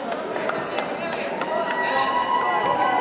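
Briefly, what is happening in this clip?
Echoing sports-hall ambience at a karate competition: scattered voices and chatter, with short sharp knocks and slaps from the bouts on the mats.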